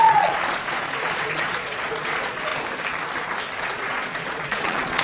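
Audience applauding steadily, with a short rising-and-falling call from the crowd right at the start.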